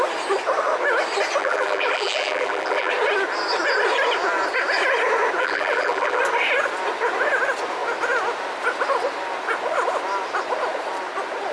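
Buller's shearwaters calling close up, a pair at their burrow with others around them: a dense run of overlapping wavering, rising-and-falling cries. It is busiest in the first half and thins out toward the end.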